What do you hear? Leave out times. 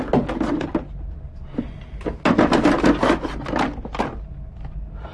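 Hands rummaging through a wooden desk drawer: small objects clattering and shuffling in short bursts.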